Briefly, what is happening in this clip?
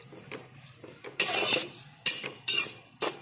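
Flat metal spatula scraping and stirring wet masala in a metal kadai.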